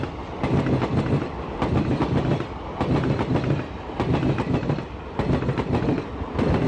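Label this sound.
train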